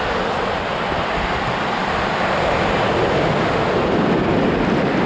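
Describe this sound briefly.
Surf washing up the beach.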